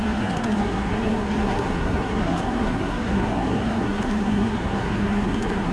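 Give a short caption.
Case IH tractor engine running steadily under way, heard from inside the cab.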